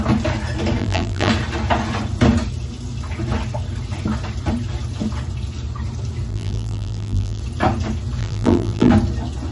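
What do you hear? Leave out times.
Kitchen tap running into a stainless steel sink while dishes are washed by hand. Scattered clinks and knocks of dishes come through now and then.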